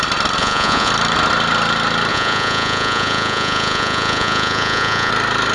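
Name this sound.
snowblower engine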